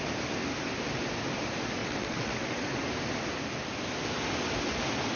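Fast-flowing river water rushing steadily, a continuous even hiss of water, a little louder near the end.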